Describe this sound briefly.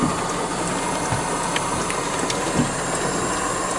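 Wind buffeting the microphone.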